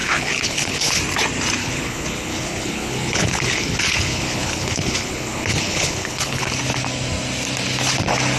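Water apple tree shoots and leaves being snapped and torn off a branch by hand, in irregular clusters of crisp crackles and snaps with rustling.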